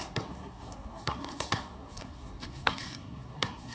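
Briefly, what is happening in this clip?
Basketball bouncing on pavement.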